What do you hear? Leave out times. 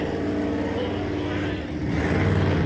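Mud bog truck's engine revving.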